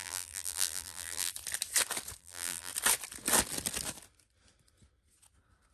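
Gold foil trading-card pack wrapper torn open and crinkled in the hands: a dense run of crackling and tearing that stops about four seconds in.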